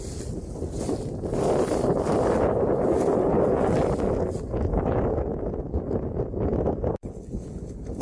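Wind buffeting the microphone in uneven gusts, with a brief break just before the end.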